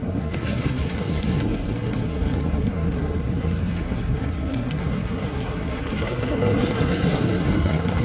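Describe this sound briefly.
Automatic car wash heard from inside the car's cabin.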